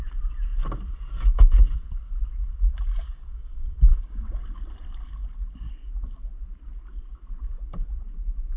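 Wooden longboat moving slowly on calm river water, with a low rumble throughout and a few short knocks of wood about once every one to four seconds.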